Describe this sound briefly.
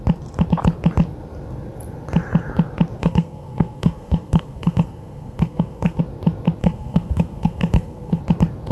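Fingers tapping on a smartphone's touchscreen keyboard while typing a message.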